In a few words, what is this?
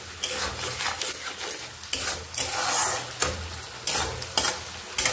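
stirring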